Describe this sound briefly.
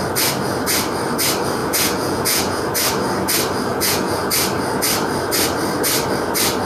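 Bhastrika pranayama (bellows breath).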